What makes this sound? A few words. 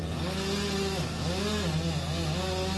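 chainsaw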